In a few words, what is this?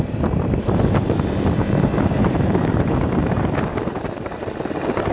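scooter engine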